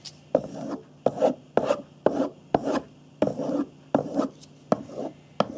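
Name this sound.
knife strop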